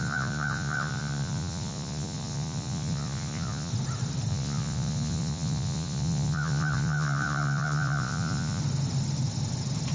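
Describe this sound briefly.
Crows cawing in quick runs of calls, three bouts.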